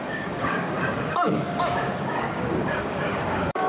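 Outdoor crowd murmur with one short high cry that falls steeply in pitch about one and a half seconds in. The sound breaks off briefly near the end.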